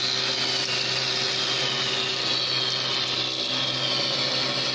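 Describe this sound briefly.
Automatic round wood stick machine running.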